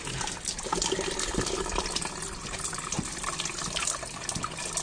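Spring water running from a pipe in a rock face into a plastic bottle as it fills: a steady trickle with small splashes.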